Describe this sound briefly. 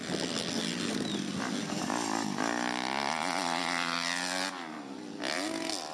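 Small-bore motocross dirt bikes racing, engines revving hard. The pitch rises and falls again and again as the bikes shift and accelerate.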